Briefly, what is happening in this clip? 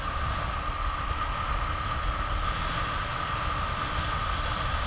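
Wind rushing over the camera microphone with a motorcycle engine running at a steady cruise and tyre noise on the road.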